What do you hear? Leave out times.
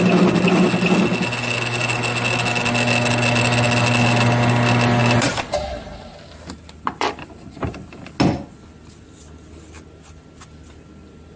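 Grizzly G1007 milling machine's spindle motor running with a steady hum.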